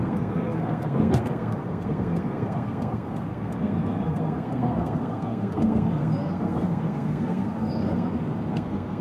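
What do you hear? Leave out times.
Steady road and engine noise heard from inside a moving car's cabin, with indistinct voices underneath.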